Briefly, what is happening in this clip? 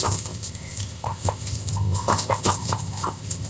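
Cavies giving short, quick clucking chirps in runs, with light pattering over gravel and dry straw, over a steady low hum.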